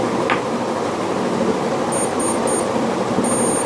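Startup beeps from a brushless speed controller (ESC) sounded through its connected brushless motor on power-up: three short high beeps, then one longer beep near the end, signalling that the ESC has armed with the throttle at minimum. A short click about half a second in.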